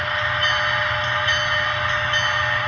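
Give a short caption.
ESU LokSound V5 sound decoder in an HO Atlas AEM7 electric locomotive model playing its running sound through the model's small speaker: a steady whine over a hiss.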